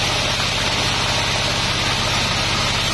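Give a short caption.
Large band sawmill running steadily as it saws a log, a dense mechanical drone of blade and drive machinery.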